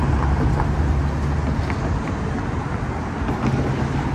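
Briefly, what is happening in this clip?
Street traffic.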